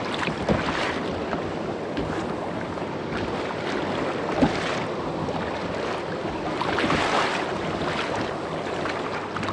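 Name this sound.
sea waves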